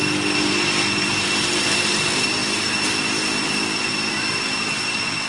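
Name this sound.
engine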